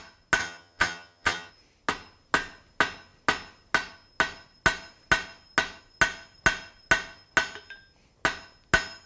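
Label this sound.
hammer on anvil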